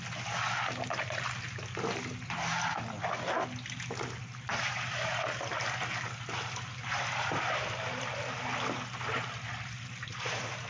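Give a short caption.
Shallow water crowded with live stinging catfish, splashing and trickling as the fish thrash and are scooped up in a plastic scoop; irregular sharp splashes over a steady low hum.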